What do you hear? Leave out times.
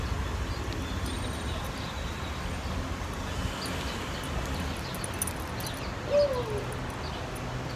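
Outdoor ambience picked up by a handheld phone: a steady low rumble of wind and handling noise.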